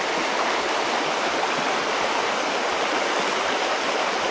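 Steady, even rush of a small rocky river's water flowing over stones.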